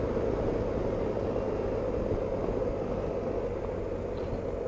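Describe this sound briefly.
BMW R 1250 GS Adventure boxer-twin motorcycle on the move.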